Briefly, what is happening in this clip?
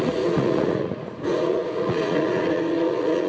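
Nickel Plate Road #765, a Berkshire 2-8-4 steam locomotive, passes close beneath with its exhaust beating.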